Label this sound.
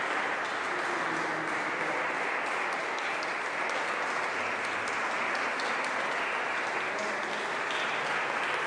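applause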